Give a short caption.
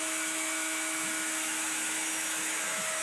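CNC router spindle running steadily, a single-flute 1/8-inch end mill milling 1/4-inch black ABS sheet at a low-ish spindle speed and a 40 inches-per-minute feed. A steady whine with a hiss over it, with a few brief low glides in pitch.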